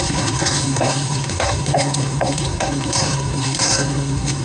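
Egg frying in hot oil in a metal wok, sizzling steadily, while a metal utensil scrapes and taps against the pan in repeated quick strokes, about two a second, breaking the egg into small crumbs.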